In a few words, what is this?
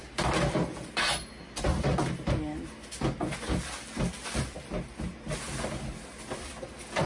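cabinet door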